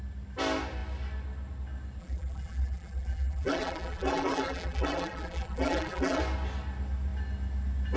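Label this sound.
train horn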